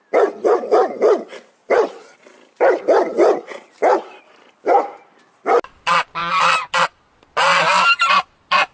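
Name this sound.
animal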